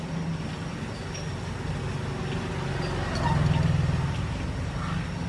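A steady low mechanical hum that swells louder about three and a half seconds in.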